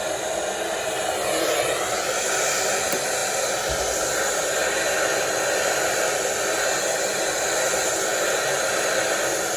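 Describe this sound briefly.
Handheld gas torch burning with a steady hiss as it heats copper pipe fittings for soldering.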